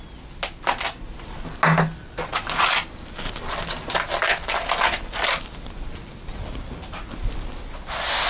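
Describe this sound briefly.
A motherboard and its black foam packing being handled: foam rubbing and rustling, with scattered light clicks and taps as the board and foam touch the desk.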